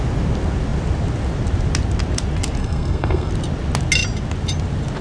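A small fire crackling with scattered sharp ticks, and a few light metallic clinks from a tool worked in the fire, over a steady low hiss.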